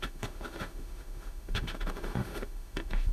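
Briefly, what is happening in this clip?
Small side cutters snipping and shaving slivers off the plastic housing of a lever wire connector.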